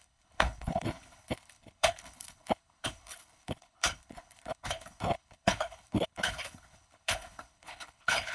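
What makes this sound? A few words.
knocking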